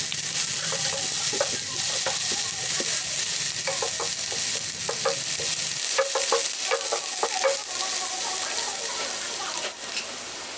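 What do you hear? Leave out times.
Sliced onions frying in hot oil in a nonstick pan.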